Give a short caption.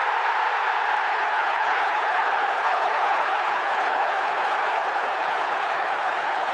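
Large football stadium crowd cheering and applauding a home goal.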